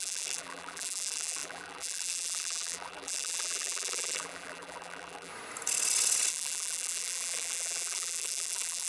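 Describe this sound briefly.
Handheld air-powered rotary sander worked against a spinning poplar turning on a wood lathe, switched on and off: long runs of hissing and rubbing.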